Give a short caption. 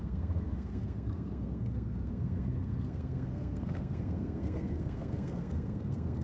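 High-speed passenger ferry's engines running as it approaches.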